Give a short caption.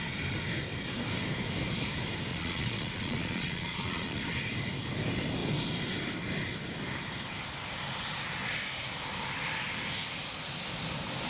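Eurofighter Typhoon's twin EJ200 jet engines running: a steady high whine over a wide, even rush of noise.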